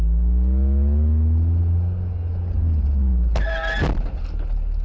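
Loud low engine and road rumble from a moving car, the engine's pitch rising over the first two seconds as it accelerates. About three and a half seconds in comes a short, sharp, loud sound lasting about half a second.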